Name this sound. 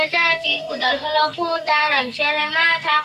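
singing voice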